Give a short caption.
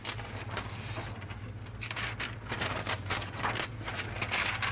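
Sheets of tracing paper and graphite paper rustling as they are handled.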